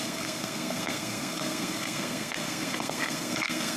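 A handful of light plastic clicks and taps, scattered over a few seconds, as a small USB wireless receiver is pushed and fumbled against the storage slot in the back of a Wacom Intuos tablet without seating.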